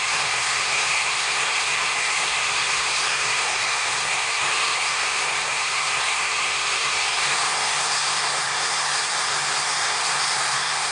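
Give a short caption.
Electric drill running steadily, spinning a sanding disc pressed against a steel lathe live center to sand off rust spots. A constant motor whine under the hiss of the abrasive on the metal.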